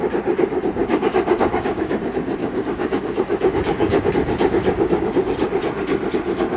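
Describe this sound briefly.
Prussian T18 (class 78) steam tank locomotive 78 468 working a train, its exhaust beating in a rapid, even rhythm.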